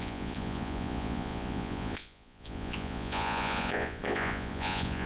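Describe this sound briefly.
Small plastic and metal parts of an RC car's axle and hub assembly being handled and fitted by hand: light clicks and rustling over a steady low hum.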